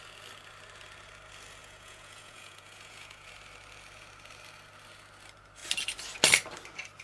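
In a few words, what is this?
handling noise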